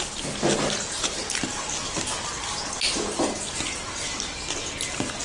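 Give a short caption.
Close chewing and mouth sounds of someone eating a rice dish, soft and irregular.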